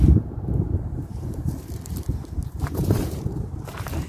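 Wind rumbling on the microphone, loudest in the first half-second and then lower and steady.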